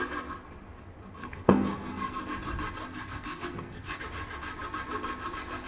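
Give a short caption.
A bare hacksaw blade held in the hand, sawing through wood in quick back-and-forth strokes to trim a protruding leg tenon flush with the stool seat.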